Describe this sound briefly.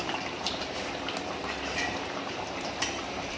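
Thick cornflour-thickened chicken gravy simmering in a pot, bubbling steadily with scattered small pops.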